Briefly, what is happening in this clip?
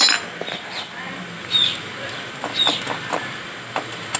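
An electric angle grinder cuts steel strip, its noise dipping a few times.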